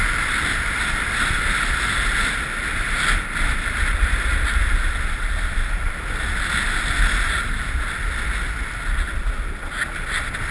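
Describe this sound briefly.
A snowboard sliding and carving down packed snow.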